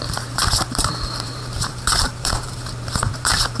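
A tarot deck being shuffled by hand: scattered quick snaps and rustles of card edges against each other, with a few louder snaps.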